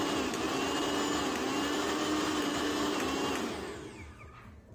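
Lifelong mixer grinder's motor running empty with no jar fitted, a steady run with a whine over a hum. About three and a half seconds in it is switched off and spins down, fading away.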